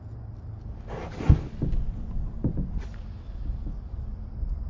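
Handling noise in a kayak: a sharp thump about a second in, with a brief rustle before it and a few lighter knocks after, over a steady low rumble.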